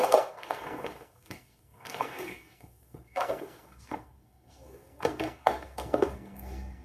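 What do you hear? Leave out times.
Plastic baby walker knocking and rattling on a tiled floor: a scattered series of sharp clatters.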